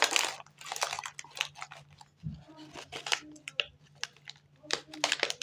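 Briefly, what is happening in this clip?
Plastic candy wrappers crinkling as hands handle them.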